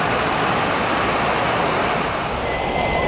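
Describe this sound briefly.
Many fountain jets spraying up and splashing down into a lake: a steady, even rush of falling water.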